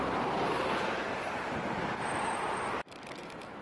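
Loud, steady city street traffic noise mixed with wind buffeting the microphone. It cuts off suddenly about three seconds in, leaving quieter street sound.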